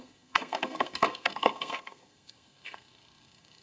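A small plastic toy figure tapped rapidly against a wooden tabletop, making a quick run of light clicks for about a second and a half, then one faint knock.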